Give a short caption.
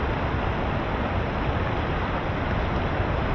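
A steady rushing noise with no pitch.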